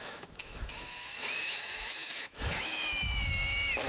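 Cordless drill driving a screw into a Western Red Cedar 2x6 bench board: a motor whine that climbs in pitch in steps for about a second and a half, a short pause, then a second steadier run of about a second that sags slightly before cutting off.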